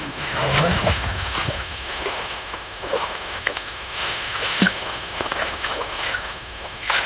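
People wading through a shallow, muddy creek, water sloshing and swishing around their legs, over a steady high buzz, with one sharp click about four and a half seconds in.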